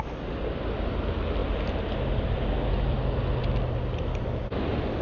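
River water rushing over rocks, with wind buffeting the microphone in a low rumble.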